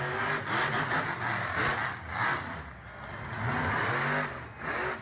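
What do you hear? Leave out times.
Monster truck engine revving hard again and again, its pitch repeatedly climbing and dropping back.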